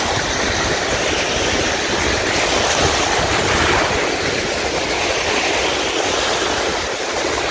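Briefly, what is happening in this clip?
Gulf of Mexico surf washing onto the beach.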